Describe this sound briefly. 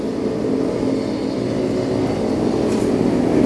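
A motor vehicle engine running steadily with a low hum, growing gradually louder.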